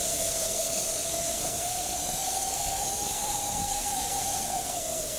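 Storm wind blowing hard with heavy rain hissing. Over it a whistling howl that slowly rises and falls in pitch, jumping higher shortly after the start.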